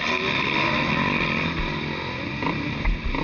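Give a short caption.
ATV engine running under a rider, its pitch rising and falling over and over as it revs up and backs off along a dirt trail, with occasional knocks.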